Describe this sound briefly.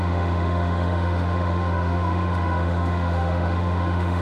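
Oliver 77 tractor's six-cylinder engine running steadily under load, pulling a plow, with a constant low drone and a steady whine above it.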